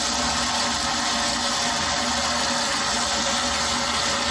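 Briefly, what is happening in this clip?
Commercial toilet with a sensor-operated flushometer valve flushing.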